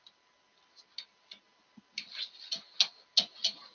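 Computer mouse clicking repeatedly: a few faint clicks, then a quicker run of about eight louder clicks in the second half, as a presentation slide fails to advance.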